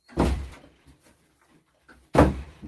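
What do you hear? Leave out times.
Pressed-steel door being handled.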